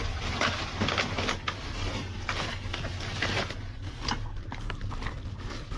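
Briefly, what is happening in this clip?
Thin plastic bags rustling and crinkling in short, irregular bursts as a hand rummages through them and the packaged items inside, over a steady low hum.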